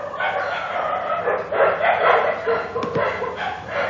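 Several calls from a domestic animal.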